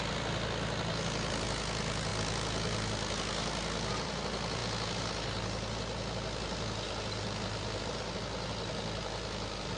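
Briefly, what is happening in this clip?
Small tractor's diesel engine running steadily while it pulls a rotary tiller through the soil.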